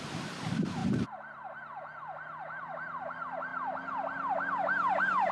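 Emergency-vehicle siren in a fast yelp, sweeping up and down about four times a second and growing steadily louder, with a low steady hum beneath it. It comes in abruptly about a second in, after a brief stretch of rustling and a few thumps.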